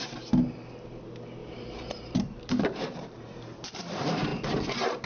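Tissue paper rustling and a cardboard gift box being handled, in irregular bursts with a low thump about half a second in.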